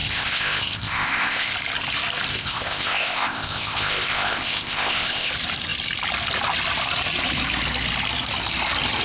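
Water from a garden hose running steadily into a plastic bucket partly filled with water, rinsing filter cleaner out of a foam dirt-bike air filter.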